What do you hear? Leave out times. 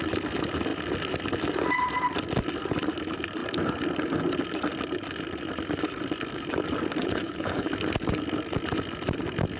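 Mountain bike ridden down a snowy trail, heard from a camera mounted on the bike or rider: a steady rush of wind on the microphone with frequent knocks and rattles as the bike goes over bumps.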